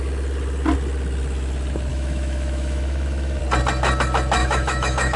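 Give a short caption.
Four-cylinder diesel engine of a Terex HR14 mini excavator running steadily, with a few single clanks from the working boom and bucket.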